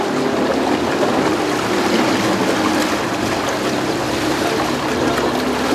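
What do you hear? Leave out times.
Motor of a wooden riverboat running steadily under way, with water rushing along the hull.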